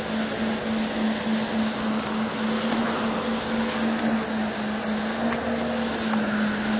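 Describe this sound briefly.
Motorboat engine running steadily at speed while towing a banana boat.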